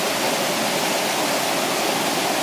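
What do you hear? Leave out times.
The Falls of Dochart, the River Dochart rushing over its rock cascades: a steady, even roar of water.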